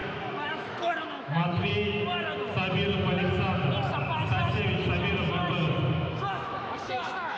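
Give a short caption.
Coaches and spectators shouting over one another across a large sports hall.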